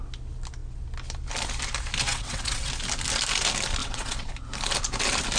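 Small zip-lock plastic parts bags crinkling and rustling as they are handled and turned over, quiet at first and busier from about two seconds in.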